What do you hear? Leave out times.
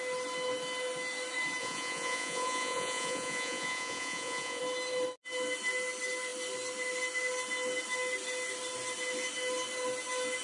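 CNC wood router running: the spindle gives a steady high whine over the rushing noise of the bit carving a wooden panel.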